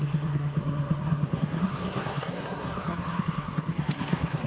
Morona, Iquitos, Peru - old and tired moped taxi
old and tired moped taxi